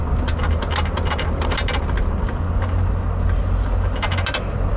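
Ballpoint pen writing on a paper label stuck to a plastic cabinet door: scattered light scratches and ticks at irregular moments, over a steady low rumble.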